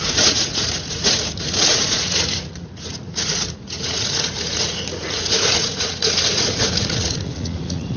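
Thin plastic wrapping bag crinkling and rustling as it is handled and pulled off a plastic toilet brush holder. The crinkling stops about three-quarters of the way through, leaving a steady low hum.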